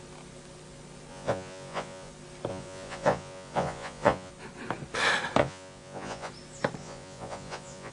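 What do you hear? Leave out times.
Soft, scattered clicks and light knocks at irregular intervals.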